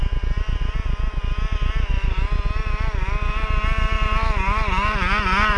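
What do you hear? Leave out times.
27cc two-stroke gas engine of a 1/5-scale FG RC buggy revving up and down continually, its pitch rising and falling with the throttle.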